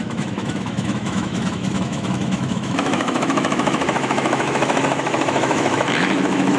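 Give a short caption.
Motor engines running steadily amid a crowd's voices. The sound shifts abruptly several times as the scene changes.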